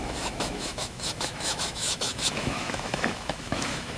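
Bristle paintbrush scrubbing and stroking titanium white oil paint into canvas: a quick run of short, faint scratchy strokes over the first couple of seconds, then softer rubbing.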